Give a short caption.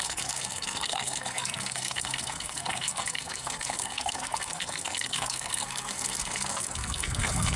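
A thin stream of gasoline-diluted crankcase oil running from a Briggs & Stratton L-head twin's drain pipe into a bucket, a steady trickle and splatter. The sump is flooded with fuel, which points to a sticking carburetor inlet needle or a holed float.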